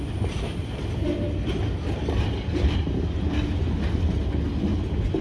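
Freight cars loaded with pulpwood rolling past on the rails: a steady low rumble of steel wheels on track, with scattered clicks and a few short squeaks.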